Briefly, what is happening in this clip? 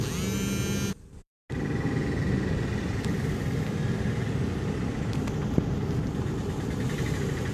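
Steady low rumble of a car's engine, heard from inside the cabin.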